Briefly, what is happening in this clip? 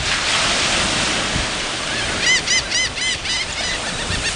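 Sea surf washing steadily.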